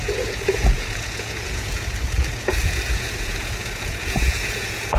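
Pancake being turned with a spatula on a round electric hot plate: a few light knocks of the spatula against the plate, the sharpest near the end, over a faint sizzle.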